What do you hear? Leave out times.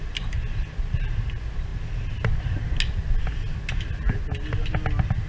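Scattered light clicks and taps of tools and rope-access gear being handled, over a low steady rumble.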